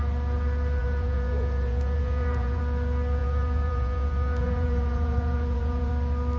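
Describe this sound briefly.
Steady low electrical hum on a live webcam's audio feed, with a fainter drawn-out tone and its overtones wavering slightly in pitch above it.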